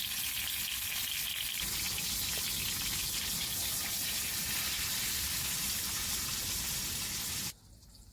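Food frying in bubbling oil in a small pan on a canister gas stove: a steady sizzle, crackling for the first two seconds, that cuts off abruptly near the end.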